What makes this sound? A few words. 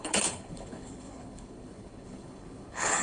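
breathing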